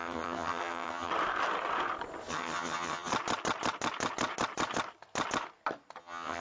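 Paintball marker firing a fast string of shots, about seven a second for roughly two and a half seconds, followed by a few single shots. It is preceded by about two seconds of loud rushing noise.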